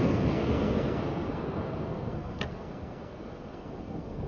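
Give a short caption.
Small waves in shallow surf washing in over sand.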